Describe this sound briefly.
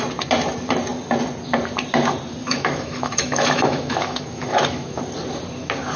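Wooden spatula stirring and scraping thick semolina halwa around a metal kadhai, with irregular knocks and scrapes against the pan as the halwa cooks down on low heat.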